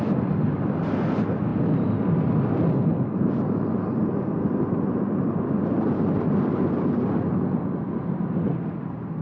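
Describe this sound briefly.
Vehicle driving along the road: continuous engine and road noise.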